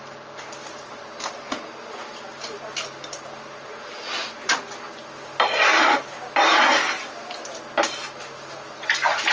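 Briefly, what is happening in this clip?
Kitchen knife work on a whole amberjack on a plastic cutting board: scattered knocks and scrapes of the blade.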